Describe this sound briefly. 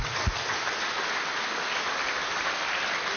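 Audience applauding, starting at once and holding steady.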